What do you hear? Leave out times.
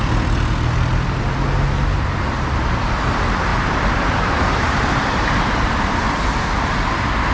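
Steady road traffic on a wet, snowy road: tyres hissing as cars pass, several swelling and fading past one after another.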